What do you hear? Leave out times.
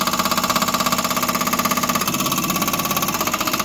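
Hidromek backhoe loader's diesel engine running steadily.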